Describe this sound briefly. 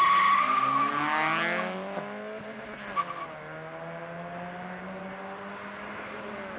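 Two hatchbacks, a Citroën Saxo and an Opel Kadett, launching from a drag-race start.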